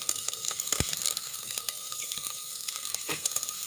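Chopped coconut, shallots and dried red chillies sizzling in hot oil in a pan, a steady hiss full of small crackling pops, with one sharper click about a second in.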